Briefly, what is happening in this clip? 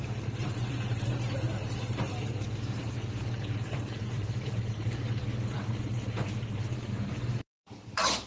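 Pork adobo simmering in its sauce in a metal wok, with faint bubbling and small pops under a steady low hum.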